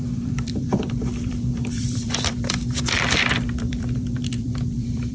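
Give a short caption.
Soft handling noises: gloved fingers rustling and light clicks and scrapes as a micro brush is pushed between the tight front teeth of a plastic dental typodont.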